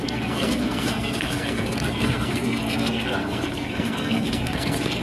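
A flock of month-old quail chicks calling, with many short, overlapping high calls scattered throughout, over a steady low hum.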